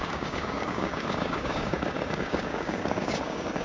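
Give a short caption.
RC scale crawler truck crawling up a dirt and rock bank, its tires crunching and scrabbling over loose dirt and stones in a dense, crackly patter.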